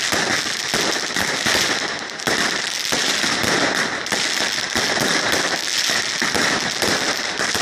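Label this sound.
firecrackers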